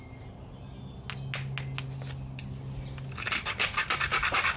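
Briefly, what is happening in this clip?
A stone biface's edge being abraded with a stone to prepare a striking platform.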